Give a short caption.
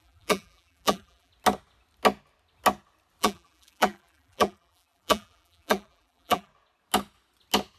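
Machete chopping into a thick green bamboo pole, cutting a notch beside a node.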